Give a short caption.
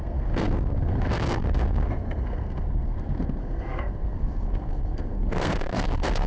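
Car on a snowy road heard from inside the cabin.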